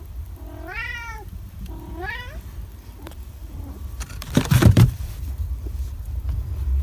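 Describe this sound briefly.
Cat meowing.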